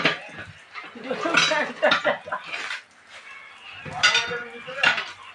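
Steel tyre levers clanking irregularly against the steel wheel rim of a 10.00-20 truck tyre as the tyre bead is prised over the rim.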